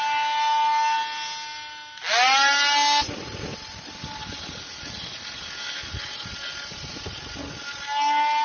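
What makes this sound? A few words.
oscillating multi-tool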